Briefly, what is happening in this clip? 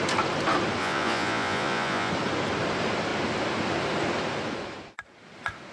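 Steady rushing of a river's flowing water. After a sudden break, a series of about fifteen sharp knocks, some with a brief ring, come at uneven intervals over a quieter rush of water.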